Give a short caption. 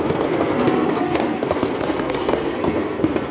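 Distant gunfire across the city: a dense, rapid run of sharp cracks and pops over a steady background din.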